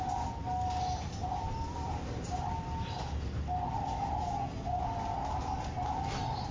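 Several diamond doves cooing, their soft pitched coos following one another and overlapping almost without a break.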